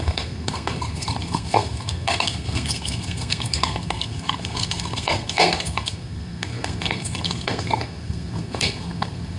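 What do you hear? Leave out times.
Palette knife tapping and scraping in the wells of a plastic paint palette while mixing acrylic paint: irregular light clicks.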